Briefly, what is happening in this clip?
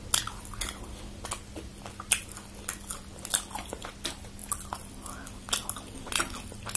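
Close-up chewing of a homemade egg roll, with irregular sharp clicks and smacks of the mouth, over a faint steady low hum.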